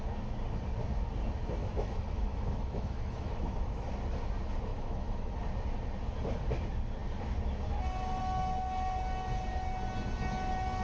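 Steady low rumble of a moving passenger train heard from inside a closed AC coach, with an occasional knock from the track. About seven and a half seconds in, a train horn sounds on one steady pitch for some three seconds, with a brief break near the end.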